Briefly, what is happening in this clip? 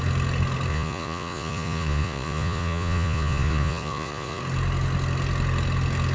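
Engine of a tracked log splitter running steadily at a constant speed.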